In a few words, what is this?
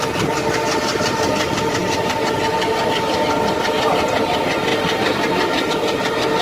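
train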